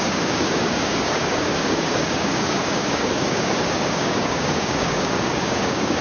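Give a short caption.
A river in flood, the Gaduares, rushing in white-water cascades over boulders: a loud, steady rush of water.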